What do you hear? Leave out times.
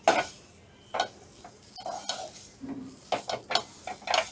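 Wooden spatula stirring and scraping a thick jaggery and rice-flour dough around a nonstick pan, in irregular knocks and scrapes as the flour is worked into the syrup.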